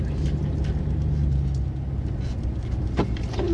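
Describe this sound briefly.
Car engine and tyre noise heard from inside the cabin while driving slowly on snow-covered streets: a steady low hum.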